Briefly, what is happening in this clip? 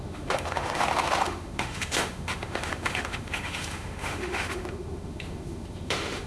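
Fingers rummaging through wasabi-coated peanuts in a clear plastic tub: the hard nuts click and rattle against each other and the plastic.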